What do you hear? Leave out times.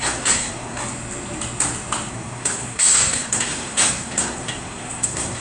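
Kitchen utensils clinking and tapping against dishes and a cake turntable.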